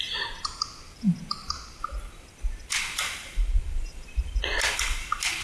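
Computer mouse clicks: two about three seconds in, then several in quick succession near the end, as objects are picked on screen.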